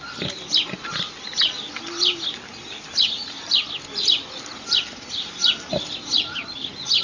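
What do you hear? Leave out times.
Domestic pig smacking its lips and chewing contentedly.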